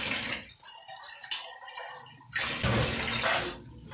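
Kitchen handling sounds. A hiss fades out in the first second, then a loud knock followed by a brief rush of noise about three seconds in.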